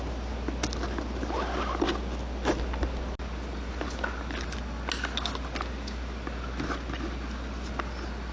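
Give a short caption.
New laces being threaded through a leather boot's metal eyelets and pulled snug: faint rustling and scattered light clicks.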